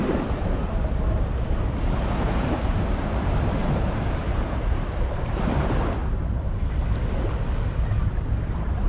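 Sea surf washing onto a sandy beach, swelling twice, about one and a half and five and a half seconds in, with wind rumbling on the microphone.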